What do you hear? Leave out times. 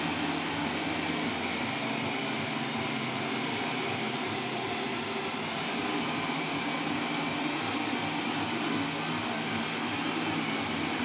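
Eurobots Cleanbot W28 window-cleaning robot running on the glass: a steady motor whir with a high whine that wavers up and down.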